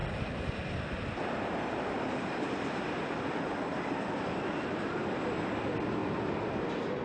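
Wooden roller coaster train (Timberliner cars) rolling past on its wooden track: a loud, steady rushing rumble of wheels on the running rails, growing louder about a second in.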